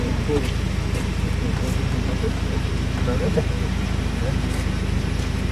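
A steady, low engine hum runs throughout, under faint, indistinct voices.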